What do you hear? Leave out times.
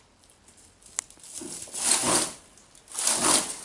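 A goat tugging and chewing at Christmas-tree branches lying in straw: needles and straw rustle and crackle in about five short bursts, with one sharp snap in between.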